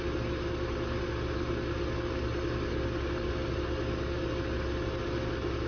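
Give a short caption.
2001 York 2-ton air conditioner running steadily: an even mechanical hum with two held tones over a low rumble, unchanging throughout.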